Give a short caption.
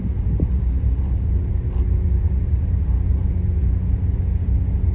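Ship's diesel engines running with a steady low hum.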